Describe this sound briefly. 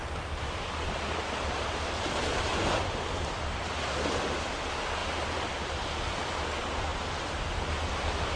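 Wind blowing over the microphone on top of a steady wash of sea waves and surf.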